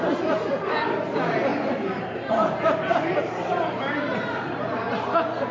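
A man laughing and saying "I'm sorry", then the steady chatter of many people talking in a large, busy room.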